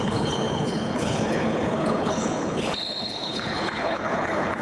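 Basketball game sounds in a gym: a ball bouncing and short high squeaks of sneakers on the court floor, over a steady noisy background from the hall.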